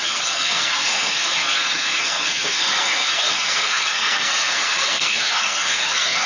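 Steady hiss of compressed air escaping from the pressurized aluminum fuel tank around a thread tap being turned by hand into a hole in the tank top, with one brief click about five seconds in.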